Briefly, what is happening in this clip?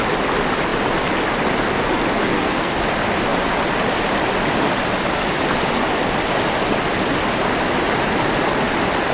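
Small mountain creek flowing over stones in shallow riffles: a steady sound of running water.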